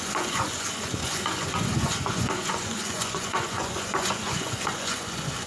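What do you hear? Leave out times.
Sliced onions frying in oil in a nonstick kadai, sizzling steadily, while a spatula stirs them with irregular scrapes and taps against the pan.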